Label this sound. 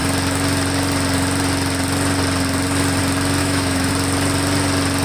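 lawn mower engine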